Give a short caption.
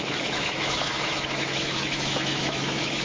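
Twin-Maybach-engined diesel-hydraulic locomotive running under power with a steady engine drone, under heavy rushing air and wheel noise heard from an open window on the moving train.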